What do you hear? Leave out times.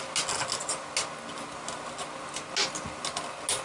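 Irregular clicks and taps of small metal screws, clips and a screwdriver being handled and set down on a wooden bench while a graphics card heatsink is taken apart.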